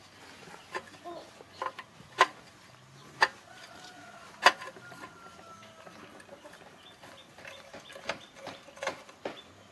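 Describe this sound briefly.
Hand tools and metal parts clinking and clattering on a small petrol-engine water pump as it is taken apart.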